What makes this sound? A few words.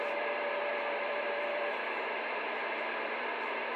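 radio receiver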